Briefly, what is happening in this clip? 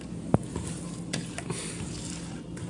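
A hand squishing and mixing thick spice paste in a stainless steel bowl, with scattered small clicks and taps against the metal.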